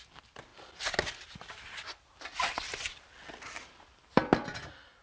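Handling noises as foam protective pieces are pulled off a toilet cistern frame and a plastic fascia panel is fitted: scattered rustles and light knocks. The loudest is a sharp knock about four seconds in.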